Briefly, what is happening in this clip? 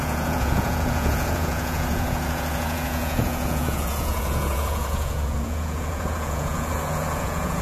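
Diesel engine of a Kobelco Yutani YS-750-2 tracked excavator running steadily.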